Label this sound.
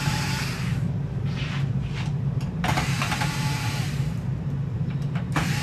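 electric screwdriver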